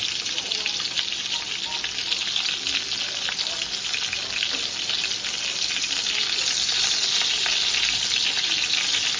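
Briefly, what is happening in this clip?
Flour-dredged chicken pieces frying in olive oil in a skillet.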